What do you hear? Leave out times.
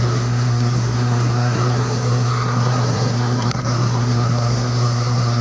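Steady low drone of a large marine diesel engine idling, with fainter whining tones gliding up and down over it.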